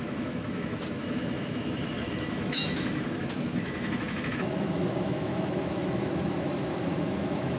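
Steady rushing, rumbling background noise with a few sharp clicks and knocks in the first half. The rush grows a little louder about four and a half seconds in.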